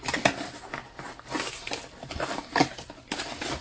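Corrugated cardboard mailer box being handled, lifted and tipped up: a scattered run of soft taps, scrapes and rustles.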